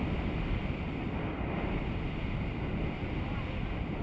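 Hot-air balloon's propane burner firing in one long blast, a steady loud rushing noise.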